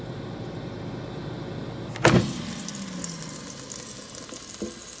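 Air fryer fan running with a steady hum, then a sharp clunk about one and a half seconds in. After the clunk the fan winds down with a falling tone, and the freshly air-fried shumai sizzle and crackle faintly in the basket.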